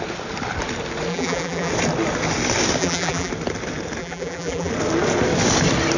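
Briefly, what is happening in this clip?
Electric motor and gear drive of an RC4WD Trail Finder 2 scale truck whining under load.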